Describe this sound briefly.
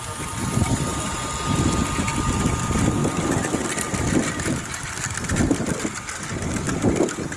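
A garden-railway locomotive hauling a long train of small wooden wagons past, with an uneven rumble and clicking of the wheels on the track and a faint steady whine.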